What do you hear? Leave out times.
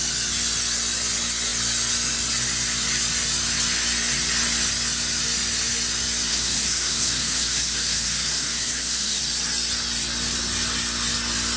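Electric air compressor kicking on and running steadily, a loud continuous hiss over a constant low motor hum.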